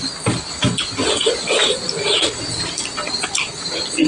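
Close-up eating sounds: fingers scraping the last rice grains across a stainless steel plate, with chewing and mouth clicks in irregular short bursts.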